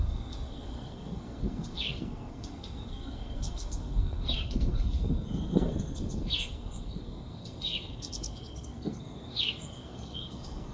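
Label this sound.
bird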